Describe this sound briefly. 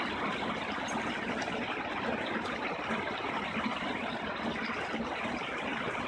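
Fast-flowing river rushing steadily over rocks as white water.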